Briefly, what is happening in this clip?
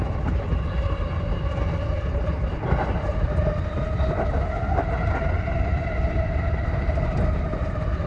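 E233 series electric train running on the Chuo Line: a whine that slowly rises and falls in pitch over the rumble of the wheels on the rails, with scattered clicks from the track.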